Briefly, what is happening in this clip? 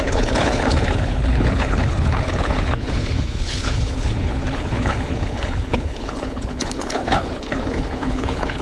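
Mountain bike descending a trail at speed: wind buffeting the microphone over a steady rushing noise, with scattered clicks and rattles from the bike and its tyres on the rough trail surface.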